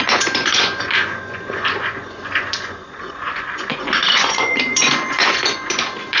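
Painted wooden balls rolling and clattering through a wooden marble run, a quick run of clicks and knocks as they circle a wooden funnel bowl and drop down the chutes, with brief ringing notes from the set's sound bars.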